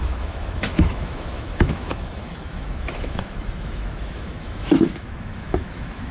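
A few irregular, sharp knocks and clicks, the loudest about five seconds in, over a steady low rumble.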